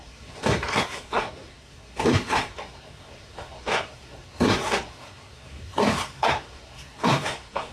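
Kitchen knife slicing a shallot into thin rings on a chopping board: short sharp knocks of the blade meeting the board, often two close together, at an uneven pace of roughly one cluster a second.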